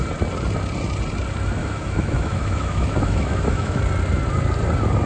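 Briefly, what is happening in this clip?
Motorcycle riding along a road, with its engine and a steady low wind rumble on the microphone.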